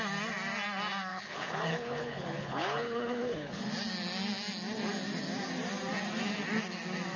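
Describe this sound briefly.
Several 85cc two-stroke youth motocross bikes racing, their engines revving up and down as the riders work the throttle through jumps and turns, one engine note laid over another.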